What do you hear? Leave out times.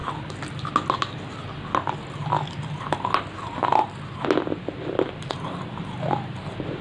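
Close-miked eating: a person biting and chewing food into a clip-on microphone, heard as many short, sharp clicks and snaps at an irregular pace.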